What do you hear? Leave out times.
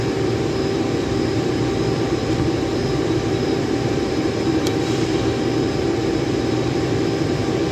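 Steady drone of running machinery, a constant hum with a few fixed tones, with a few faint clicks over it.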